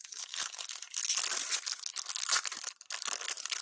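Foil wrapper of a baseball card pack being torn open and crinkled by hand: a dense, continuous crackling rustle with a brief lull about three seconds in.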